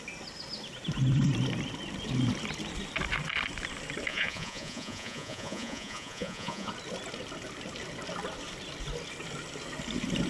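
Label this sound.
scuba bubbles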